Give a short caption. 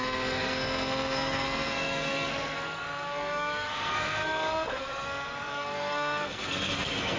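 Lamborghini Murciélago 670 R-SV GT1's 6.5-litre V12 heard from inside the cockpit at full throttle.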